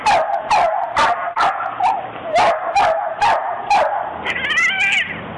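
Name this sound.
dog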